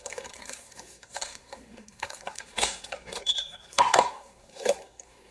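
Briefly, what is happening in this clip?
Plastic jars handled and set down on a granite countertop: a string of short, sharp knocks and clicks.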